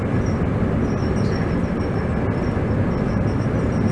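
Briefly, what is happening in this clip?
Steady rumble and rush of a train in motion, heard from inside the carriage.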